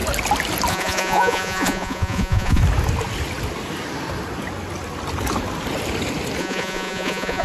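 Shallow seawater lapping and sloshing close to the microphone around people wading, with a brief low rumble about two seconds in.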